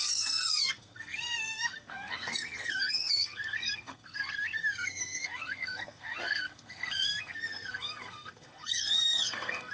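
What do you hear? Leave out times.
Newborn Asian palm civet kits squealing.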